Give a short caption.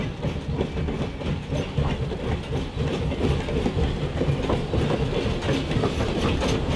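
A 4-4-0 American-type steam locomotive, York #17, approaching with its wooden coach and growing steadily louder as it nears.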